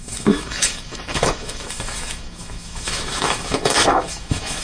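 Paper rustling and a few short soft knocks as a hardcover picture book is handled and moved, the loudest about four seconds in.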